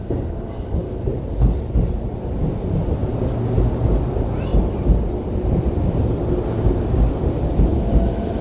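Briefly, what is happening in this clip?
A JR E233-2000 series electric commuter train pulls into the platform.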